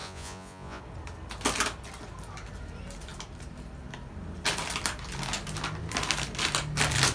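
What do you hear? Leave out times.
Plastic product packets crinkling and rustling, mixed with irregular clicks and knocks of cartons and tin cans being handled and set down, including a couple of sharper knocks.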